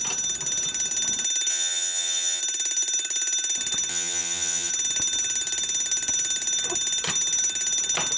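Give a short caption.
Fire-alarm bell ringing without a break, as a steady high metallic ring.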